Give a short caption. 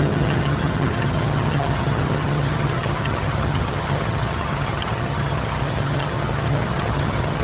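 Steady rain falling.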